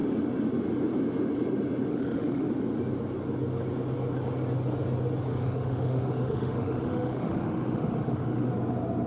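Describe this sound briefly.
Double-deck passenger coaches of a diesel-hauled train rolling past close by, a steady loud rumble of wheels on rails.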